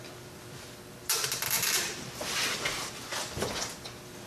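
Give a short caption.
Hands working the plastic push-through mounting ties and locking clips of an electric fan on a radiator.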